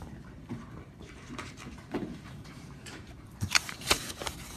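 A sheet of paper being handled on a desk: faint rustles, then a few short, sharp rustles about three and a half seconds in and again near the end.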